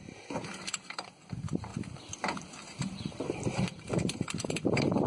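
Half-inch socket ratchet with extension working the drain plug of a 1942 Ford GPW Jeep's front differential loose: irregular ratchet clicks and metal knocks, busier in the second half.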